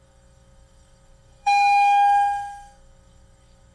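Division bell calling members in for a recorded vote: a single loud bell tone rich in overtones strikes suddenly a little under one and a half seconds in, holds briefly, then fades out over about a second, over a faint steady hum of the chamber.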